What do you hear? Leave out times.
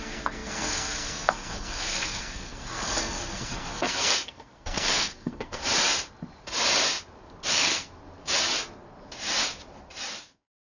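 Broom sweeping a wooden henhouse floor.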